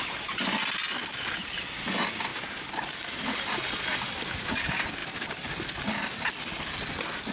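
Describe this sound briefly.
Cycle rickshaw rolling along a road: irregular rattles, knocks and creaks from the frame and pedalling.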